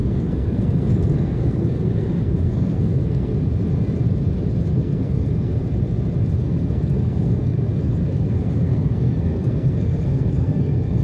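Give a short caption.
Jet airliner cabin noise during the climb after takeoff: a steady, loud rumble of engines and rushing air heard from inside the cabin.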